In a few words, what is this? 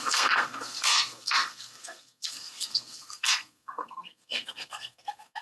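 cloth rag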